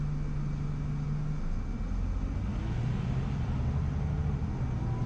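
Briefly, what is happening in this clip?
Scania L94UB bus's rear-mounted nine-litre five-cylinder diesel, heard from inside the saloon while driving.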